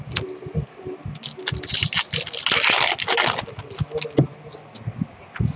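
Hands handling a freshly opened pack of Topps baseball trading cards: scattered light clicks and taps of the card stock, with a longer rustling burst about two to three and a half seconds in.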